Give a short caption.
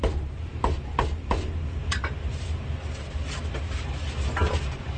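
Steel cleaver chopping braised pork on a thick round wooden chopping block.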